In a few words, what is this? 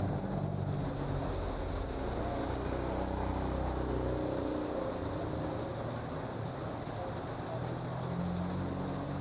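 insects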